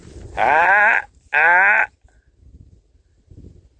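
A man shouts a harsh "Ah!" twice in quick succession, loud and rising in pitch. It is a dog trainer's aversive sound, a vocal correction meant to make a bird dog stop what it is doing and reset.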